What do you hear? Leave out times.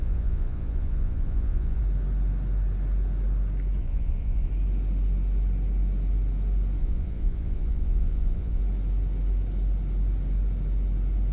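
Inside a London double-decker bus on the move: a steady low rumble of the bus's drivetrain and road noise, with a faint steady high whine.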